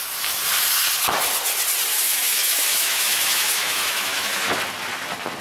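A 22-year-old East German Silberhütte girandola (rising crown firework) hissing loudly as its driver charges burn and carry it up into the air, with a sharp crack about a second in and a few weaker ones later. The hiss cuts off suddenly at the end.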